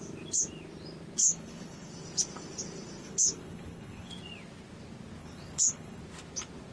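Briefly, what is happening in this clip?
Male olive-backed sunbird calling.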